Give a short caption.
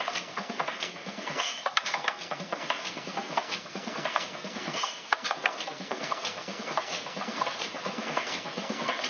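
1910 Crossley hit-and-miss engine running, with a continuous clatter of quick clicks and knocks from its moving parts.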